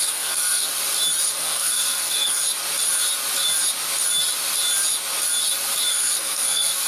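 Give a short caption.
Handheld angle grinder running with its disc ground against a steel axe head held in a vise: a steady high whine over a rough grinding noise that rises and falls a little as the disc is pressed on.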